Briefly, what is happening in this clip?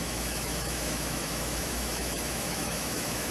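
CNC milling machine cutting a metal plate under flood coolant.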